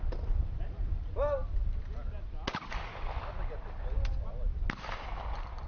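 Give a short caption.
Shotguns firing at clay targets in a trap shoot.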